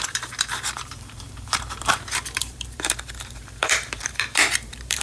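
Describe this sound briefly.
A glued-in LED circuit board being pried out of a plastic light-bulb housing with a pry tool: irregular sharp clicks, creaks and cracks of plastic and glue giving way.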